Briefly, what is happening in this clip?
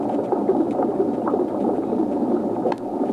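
Steady, muffled rushing water noise with a few faint clicks.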